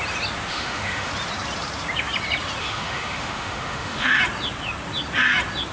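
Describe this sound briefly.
Many small birds chirping over a steady background hiss of outdoor ambience.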